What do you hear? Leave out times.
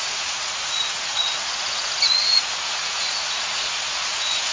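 Steady, even hiss of outdoor ambience with several faint, short, high bird chirps scattered through it.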